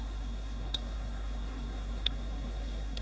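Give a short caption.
Steady electrical mains hum, with four faint sharp mouse clicks, the last two close together.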